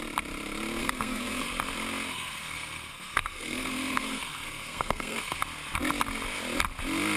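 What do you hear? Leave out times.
Dirt bike engine running under way.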